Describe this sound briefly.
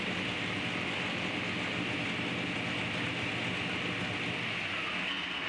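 526 cubic-inch big-block Chevy racing engine with a four-barrel carburetor running on a test stand, revving high and shifting in pitch.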